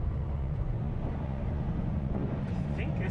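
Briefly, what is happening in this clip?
Heavy truck's Caterpillar C15 diesel engine running steadily under a heavy load, heard from inside the cab on the highway. The engine note dips and changes pitch a few times.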